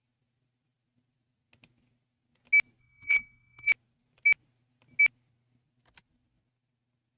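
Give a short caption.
DesignShop's digitizing sound: a short computer beep at each click as digitizing points are placed.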